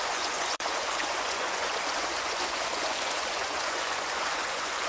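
Steady rushing of flowing river water, an even hiss without pitch or rhythm.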